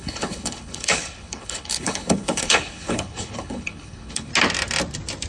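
Hard plastic clicks and knocks from the BMW X5 E70 kidney grille assembly and its retaining clips, pushed in and up by hand to release the grille; a few separate clicks, the loudest about four and a half seconds in.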